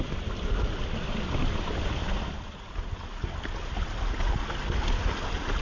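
Water of a small hillside stream running steadily.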